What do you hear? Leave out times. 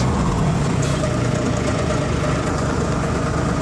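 Small diesel engines of a mini excavator and a motorised dumper running.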